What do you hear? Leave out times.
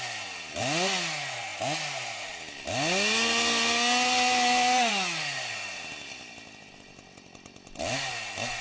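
Chainsaw being revved again and again.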